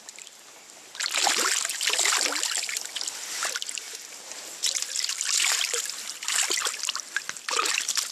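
Water splashing in several bursts as a hooked brook trout thrashes at the surface on the line, the first burst about a second in.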